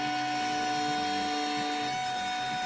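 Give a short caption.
Evolution 4 CNC machine running its compact router into the MDF spoiler board. A steady high-pitched whine runs under lower tones that change pitch in steps as the machine moves.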